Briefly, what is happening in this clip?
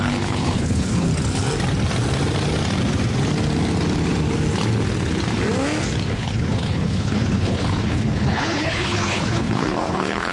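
Loud, continuous car engine running at high revs.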